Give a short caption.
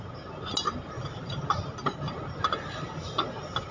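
Irregular metal clicks and clinks as a steel water pump pulley is shifted against the new pump's hub, trying to get its bolt holes onto the studs.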